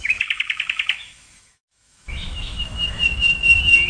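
Small birds chirping: a quick run of about ten high chirps in the first second. The sound then cuts out completely for a moment, and a long, steady high note comes back with further chirps over it.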